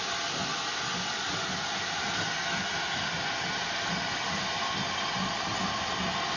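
GWR Saint class 4-6-0 steam locomotive No. 2999 moving slowly past, with a steady hiss of steam over a soft low beat about twice a second.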